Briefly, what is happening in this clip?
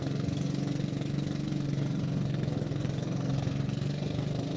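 Small outrigger fishing boat's engine running steadily under way, with the wash of water and spray from the moving hull.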